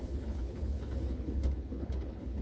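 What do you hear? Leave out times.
Vintage tram running along the museum track, a steady low rumble with a few sharp clicks.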